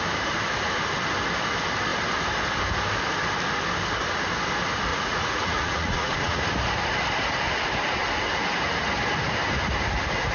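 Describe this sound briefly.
Heavy rain pouring down onto a paved lot and parked cars: a steady, dense hiss with an uneven low rumble underneath.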